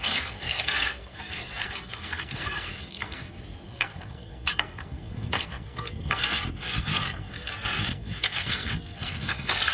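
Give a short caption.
Small metal shovel scraping and digging into wet clay soil, in quick irregular strokes.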